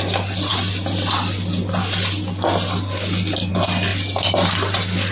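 Hands mixing and kneading crumbly paneer-and-potato kofta dough in a steel bowl: soft, irregular squishing and rubbing with occasional light knocks against the bowl, over a steady low hum.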